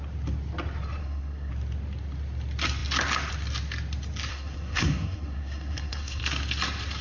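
Chef's knife slicing a red onion on a wooden cutting board: irregular cutting strokes and knocks of the blade on the board, the heaviest about three and five seconds in, over a steady low hum.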